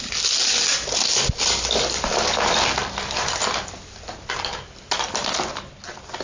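Plastic wrapping crinkling as it is pulled off a bundle of grey chalk sticks, then the hard sticks clicking against each other and the cardboard as they are dropped into a box and picked through. The clicking thins out toward the end.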